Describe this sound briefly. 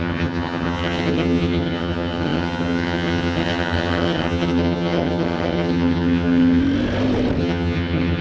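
Small single-cylinder four-stroke motorcycle engine running under way, its pitch wavering up and down with the throttle, over a steady rushing noise.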